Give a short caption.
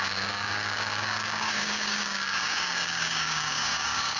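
BMW R1200S boxer twin at speed on track, its engine note climbing and dropping in steps with throttle and gear changes, under a steady rush of wind noise.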